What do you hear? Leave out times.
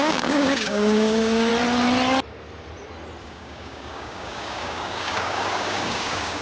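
Engines of a string of different cars driven hard past one after another, each rising in pitch as it revs up and falling away as it goes by, in about six short passes joined by abrupt cuts; one of the cars is a Bentley Bentayga SUV.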